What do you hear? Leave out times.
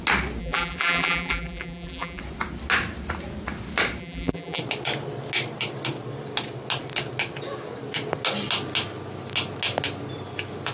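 Knife cutting a steamed egg block into small pieces on a plastic plate, the blade clicking and tapping against the plate in irregular runs of sharp clicks.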